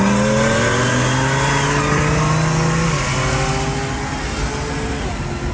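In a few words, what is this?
car engine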